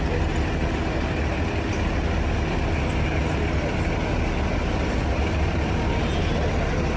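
Steady low rumble of idling vehicle engines with general street noise, even in level throughout.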